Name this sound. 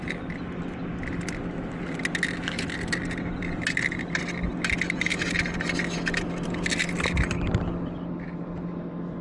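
rattling objects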